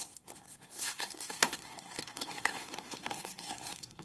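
A cardboard trading-card hanger box being torn open at its end flap and the cellophane-wrapped pack inside pulled out: tearing cardboard and crinkling wrapper with scattered sharp snaps, the loudest about one and a half seconds in.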